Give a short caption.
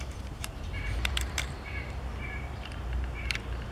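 Light clicks and taps as a small Matchbox Hardnoze toy fire truck, plastic body on a metal base, is handled and turned in the fingers, over a low rumble.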